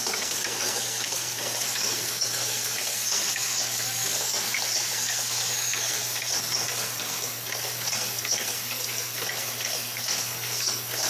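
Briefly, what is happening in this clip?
Automated feeder line running, with a steady low electric hum under a continuous dense rattling and ticking as small packets are fed along the track.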